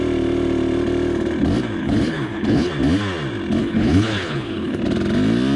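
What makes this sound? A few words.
dirt bike engine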